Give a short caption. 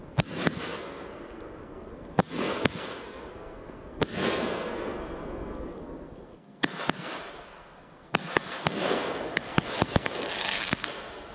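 Consumer firework batteries (cakes) firing shot after shot: a steady run of launch thumps and sharp bangs from small aerial bursts, each trailing off into a hiss.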